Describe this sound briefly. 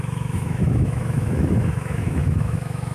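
Farm tractor engine running steadily at a low drone.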